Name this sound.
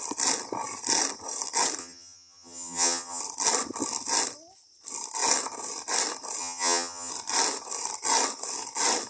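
grinding stone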